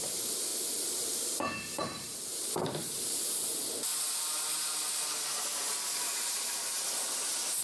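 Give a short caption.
Plasma cutter hissing as it cuts a hole through steel square tubing.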